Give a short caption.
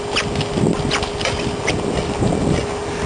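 A Morgan mare's hooves thudding on the dirt footing of a round pen as she canters.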